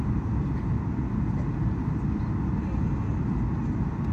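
Steady cabin roar inside a Boeing 737-800 in flight: airflow over the fuselage and its two CFM56-7B engines make an even noise, heaviest in the low end.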